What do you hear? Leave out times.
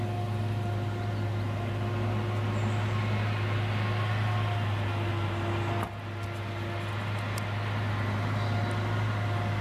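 Claas Jaguar 970 self-propelled forage harvester chopping a standing crop.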